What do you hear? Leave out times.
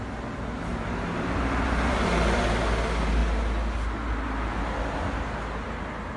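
Road traffic: motor vehicles passing over a low engine hum.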